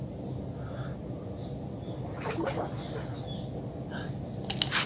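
Steady high-pitched insect trill over quiet shore ambience, with a few sharp clicks near the end.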